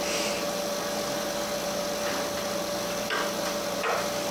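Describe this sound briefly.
Steady electrical hum.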